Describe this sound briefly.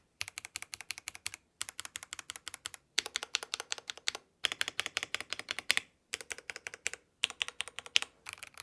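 Typing on a Royal Kludge H81 mechanical keyboard with pre-lubed Sky Cyan linear switches, a polycarbonate plate and plate and PCB dampening.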